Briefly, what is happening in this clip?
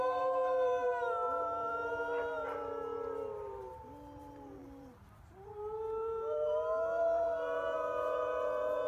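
Wolves and wolfdogs howling in chorus: several long, overlapping howls at different pitches, held and slowly falling.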